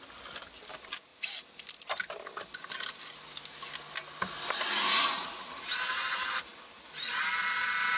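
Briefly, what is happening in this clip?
Handheld power drill boring a mounting hole in the amplifier's metal chassis, run slowly.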